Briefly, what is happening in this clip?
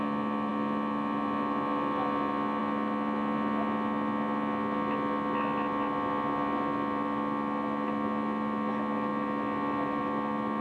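Airbus A320's twin jet engines heard from inside the cabin during the climb after takeoff: a steady drone with several constant humming tones that do not change.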